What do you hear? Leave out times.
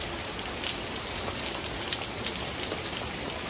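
Steady rain during a thunderstorm, with many individual drops ticking close by over an even hiss.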